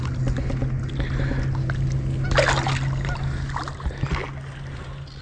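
A hooked common carp splashing in the shallows at a landing net, with a louder splash about two and a half seconds in, over a steady low hum.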